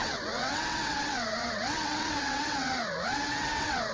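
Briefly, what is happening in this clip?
FPV quadcopter's brushless motors and propellers buzzing up close on the drone's own camera, the pitch rising and falling constantly with the throttle.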